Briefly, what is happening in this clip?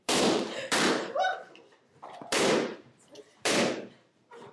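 Latex balloons being popped one after another.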